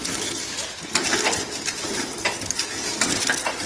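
13 hp single-cylinder Hatz diesel being turned over by hand with its decompression valve open: quiet, irregular clicks and knocks from the crank and engine as it spins without compression and without firing.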